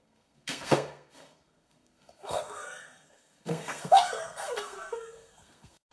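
A person laughing in three bursts, the last one the loudest and longest.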